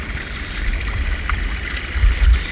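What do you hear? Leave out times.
Shallow water of a small upland burn moving and sloshing as people wade in it with nets.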